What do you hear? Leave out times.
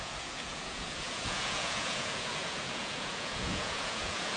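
Steady rush of a waterfall cascading over rock, mixed with wind buffeting the microphone in a few low thumps.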